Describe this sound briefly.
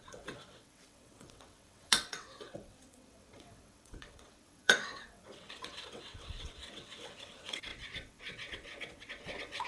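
Metal spoon stirring a thick spice-and-oil marinade in a white ceramic bowl.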